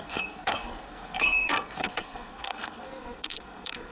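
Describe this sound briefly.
Small loose metal screws being handled, picked up and set down: about a dozen sharp, irregular clicks and clinks, a couple with a brief high ringing tone.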